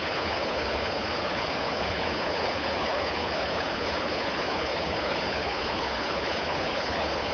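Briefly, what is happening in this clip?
Shallow river water rushing steadily over rocks.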